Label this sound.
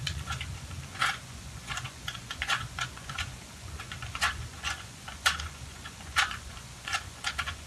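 Rubik's cube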